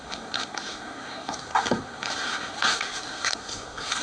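A few sharp plastic clicks and taps, the loudest about three seconds in, as a clear plastic tube of instant snow powder is handled and emptied over a plastic tray.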